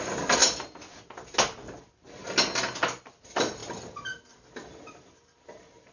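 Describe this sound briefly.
Hand-cranked wooden reamer scraping steadily inside a steel rifle barrel.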